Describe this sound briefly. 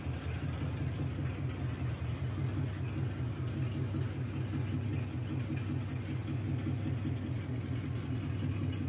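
1974 Chevrolet C10 pickup's engine idling with a steady pulse through open exhaust headers, sounding nasty.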